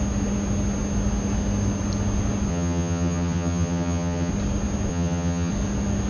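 Steady background hum with constant hiss and a faint high whine, unchanging throughout; a single faint tick about two seconds in.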